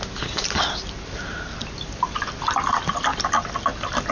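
Water being poured from a bottle into a glass mug, a quiet gurgling splash for the last two seconds or so, after a few faint clicks near the start.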